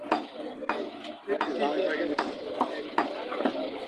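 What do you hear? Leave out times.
Heavy meat cleaver chopping beef on a wooden stump chopping block.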